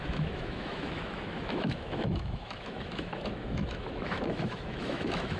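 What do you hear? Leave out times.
Water lapping against a kayak hull with wind on the microphone, broken by scattered knocks.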